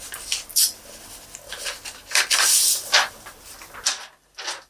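Sheet of paper being handled at a table: several short rustles and light taps, the loudest about two and a half seconds in.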